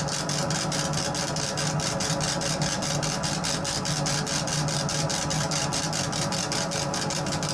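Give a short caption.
DIY CO2 laser cutter's stepper-driven gantry running a raster engraving on bamboo plywood.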